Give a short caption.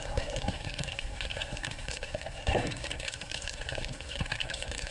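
Muffled water noise picked up by a camera held underwater: a steady wash of sound with a few short knocks.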